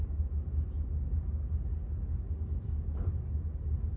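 Steady low rumble in a truck cab, with no speech.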